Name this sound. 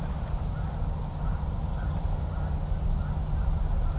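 goose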